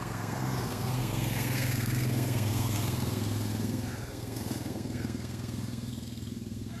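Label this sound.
motorcycle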